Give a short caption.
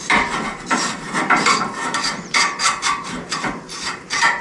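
Metal bicycle parts being worked loose and taken apart by hand.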